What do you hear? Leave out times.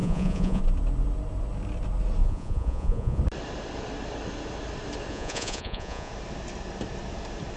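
Car cabin noise picked up by a dashcam: a low engine and road rumble with a few louder swells.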